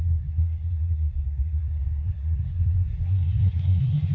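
Wind rushing over a camera microphone during a paraglider flight: a steady low rumble.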